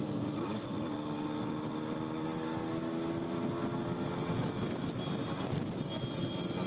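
Motorcycle engine running under way in traffic, its note climbing a little from about a second in as the bike picks up speed, with wind rushing over the microphone.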